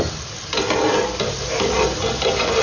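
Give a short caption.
Shredded-potato snacks sizzling as they deep-fry in hot ghee in an aluminium pan.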